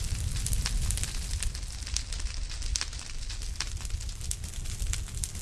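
Fire crackling: irregular sharp pops and snaps over a steady low rumble.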